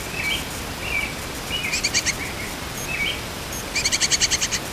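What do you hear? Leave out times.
Songbirds calling faintly.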